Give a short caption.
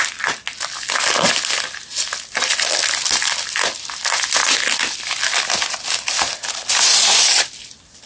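Plastic mailer bag being torn open and its contents unwrapped.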